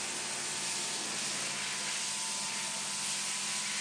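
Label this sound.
fog machine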